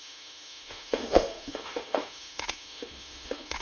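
Handling noise: a scattered series of light clicks and knocks as a motorcycle fuel level sender, its float arm and metal mounting plate, is moved about by hand.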